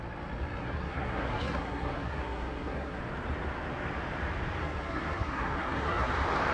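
A road vehicle running on the road, a steady rumble and road noise that grows gradually louder as it approaches.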